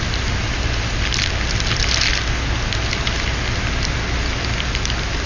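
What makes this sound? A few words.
snow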